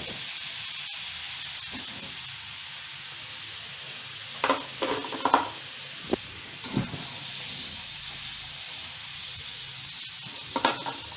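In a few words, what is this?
deep frying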